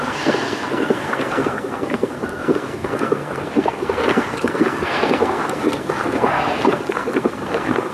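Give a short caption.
Water lapping and splashing lightly against a kayak's hull, a continuous run of small irregular splashes.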